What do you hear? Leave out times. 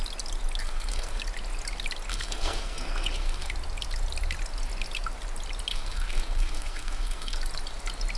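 A steady rushing noise with a deep rumble underneath, with no clear breaks.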